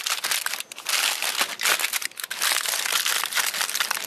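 Aluminium foil crinkling and crackling as it is folded and rolled by hand into a pouch around vegetables, an irregular run of sharp crinkles with a short pause a little under a second in.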